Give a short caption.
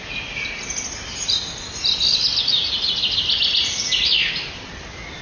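Songbirds singing.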